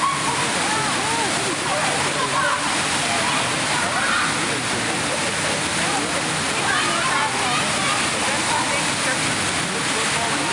Zeche Zollverein, Essen, Deutschland - essen, zeche zollverein, schacht XII, water tower installation
Am Schacht XII - der Klang von Besuchern und einem Wasser Turm - einer temporären Installation von rAndom International zur Ausstellung "urbane Künste" 2013. Eine Aufnahme freundlicherweise für das Projekt Stadtklang//:: Hörorte zur Verfügung gestellt von Hendrik K.G. Sigl
At Schacht XII- the sound of a water tower and visitors - at a temporary installation by rAndom International presented at "urban arts" in 2013
you can watch a video documentation of the object here:
Projekt - Stadtklang//: Hörorte - topographic field recordings and social ambiences